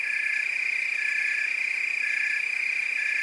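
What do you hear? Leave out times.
Night chorus of crickets and frogs.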